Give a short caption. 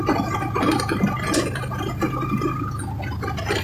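A vehicle driving, heard from inside its cabin: a steady low engine drone with scattered knocks and rattles, and one sharper knock late on.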